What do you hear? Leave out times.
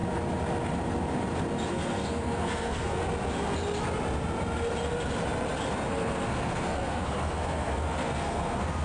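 Ganz UV tram running along the track, heard from inside the passenger saloon: a steady rumble of the wheels and running gear with a steady whine over it and the rail joints clicking under the wheels.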